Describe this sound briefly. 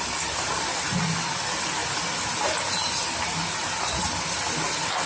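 Vegetable pakoda batter deep-frying in hot oil in a kadai as pieces are dropped in one by one: a steady sizzle with scattered sharp crackles.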